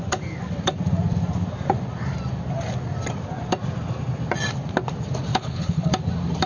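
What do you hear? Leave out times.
Large knife chopping a trevally fillet into slices.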